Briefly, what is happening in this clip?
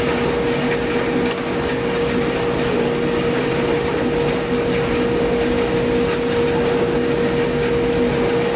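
Pagani 2550 plastic granulator running under load: a steady mechanical hum with a clear mid-pitched tone, over irregular clattering of polyethylene lumps being chopped and ground.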